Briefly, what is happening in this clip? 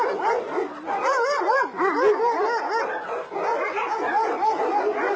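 Many dogs barking and yelping at once: a dense, unbroken chorus of overlapping, wavering calls.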